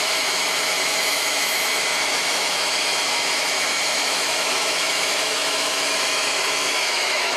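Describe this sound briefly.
CNC lathe running steadily, its spindle whining as it turns and cuts an aluminium part under flood coolant spray.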